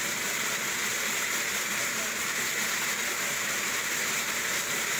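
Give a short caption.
Wooden slat mill running steadily under a trotting dog, a continuous, even mechanical noise from the turning slats.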